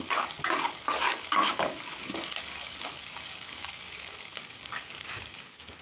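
A metal spoon scrapes and stirs chopped onions and green chillies frying in oil in an aluminium pan, over a steady sizzle. The onions are being fried toward golden. The stirring strokes come quick and loud in the first two seconds, then the sizzle goes on with only a few light scrapes.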